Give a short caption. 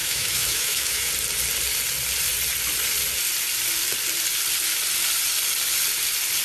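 Eggs frying in oil in a skillet: a steady, unbroken sizzle.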